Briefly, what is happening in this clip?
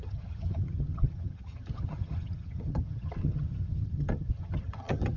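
Wind rumbling on the microphone in a small open boat, with scattered short knocks and splashes while a hooked mulloway is worked to the boat's side on a bent rod.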